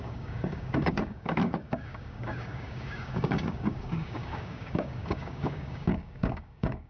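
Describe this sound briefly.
Metal clicks and knocks of a fuel pump lock ring tool being set onto a fuel tank's steel lock ring and worked into place by hand.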